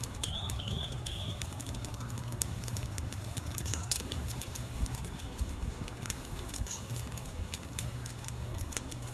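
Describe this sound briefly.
Burning basketball crackling and popping, with many small irregular ticks over a low steady hum.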